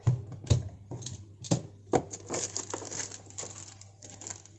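Clear plastic packaging crinkling and rustling as it is handled and pulled out of a box. A few separate sharp crackles come first, then denser crackling until it tails off about four seconds in.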